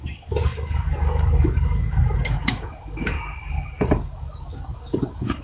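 Scattered light clicks and taps of a hand tool and wire against a GFCI receptacle as its short ground wire is bent around the green ground screw. There are about eight clicks, a few of them close together near the end.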